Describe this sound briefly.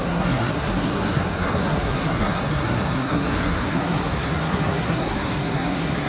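Steady low rumble of outdoor town ambience over a hillside station, with no distinct events.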